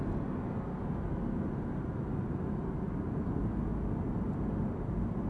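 Mercedes-AMG sports car's engine, tyre and wind noise heard inside the cabin as a steady low rumble while the car slows into a corner off the throttle.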